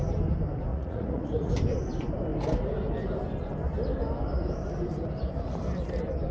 Recorded audio while we waiting for the intercity bus, in the bus stop next door to the local hospital and the market.
Brazil, 4 April 2014